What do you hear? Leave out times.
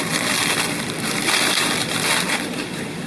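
Plastic cling wrap crinkling as hands press and smooth it into a loaf pan.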